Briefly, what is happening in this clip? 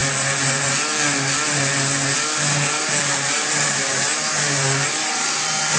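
Handheld electric sander running against a painted dresser, a steady motor hum with a scratchy sanding noise as it is worked over the edges and carved panels to distress the fresh paint.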